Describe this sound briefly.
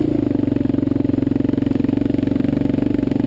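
Dual-sport motorcycle engine running steadily under load as the bike climbs a rocky dirt trail.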